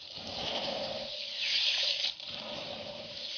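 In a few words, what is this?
wet concrete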